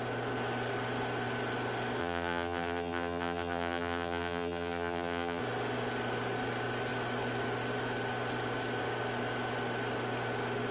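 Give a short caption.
Film projector running.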